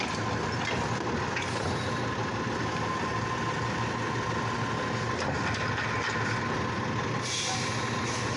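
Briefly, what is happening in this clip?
Automated side-loader garbage truck's diesel engine running.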